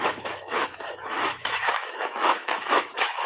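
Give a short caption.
Crunching and chewing of refrozen mixed berries close to the mouth: a dense, uneven run of sharp crisp crunches and crackles as the frozen pieces break between the teeth.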